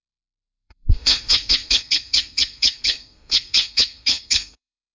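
A prinia (prenjak) calling: a rapid run of sharp, high chips, about four a second. Ten come in a row, then a brief pause and five more.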